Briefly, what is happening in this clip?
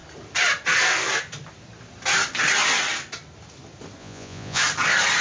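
Packing tape pulled off a roll and pressed onto a cardboard box.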